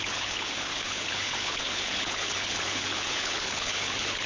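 Steady rain-like hiss with scattered faint ticks, over a constant low hum.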